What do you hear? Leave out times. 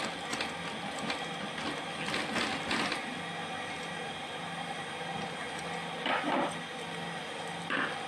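Industrial sewing machine stitching quilted faux-leather (skai) bag panels together, a steady machine hum throughout. A few sharp clicks and knocks break in at intervals.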